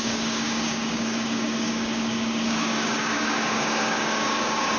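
A steady machine drone: a constant low hum over an even hiss, with a faint higher whine joining about three seconds in.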